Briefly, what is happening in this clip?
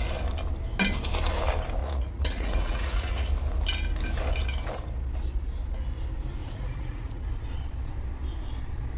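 Raw peanuts being stirred in a dry pan with a wooden spoon.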